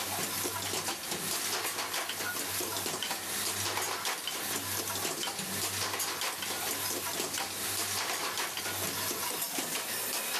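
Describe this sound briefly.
Automated indexing assembly machine running.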